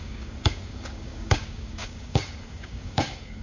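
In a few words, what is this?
ball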